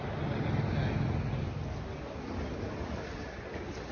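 Steady low rumble of city traffic, cars and tyres passing on the roadway, swelling slightly about a second in.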